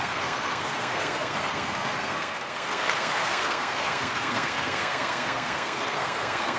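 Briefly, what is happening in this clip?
Heavy rain falling steadily, with water running and dripping off the edge of a corrugated roof.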